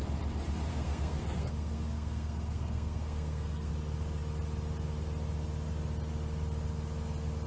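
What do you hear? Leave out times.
Light aircraft's engine and propeller droning steadily, heard from inside the cabin in flight.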